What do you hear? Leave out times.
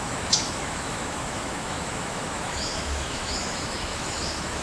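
Forest ambience: a steady, even hiss with faint, scattered bird chirps and a thin, steady high insect whine.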